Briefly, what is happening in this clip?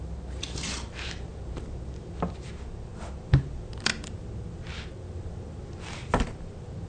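A small leather case being opened and handled on a table.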